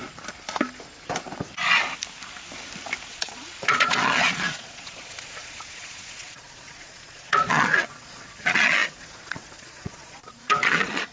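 Metal spatula and long-handled scoop scraping fried rice across a large wok, with a few sharp knocks at the start, then about five separate scrapes, each half a second to a second long.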